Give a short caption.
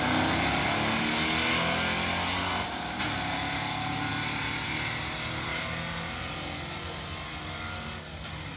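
Two Ford FE V8 drag cars idling lumpy at the starting line.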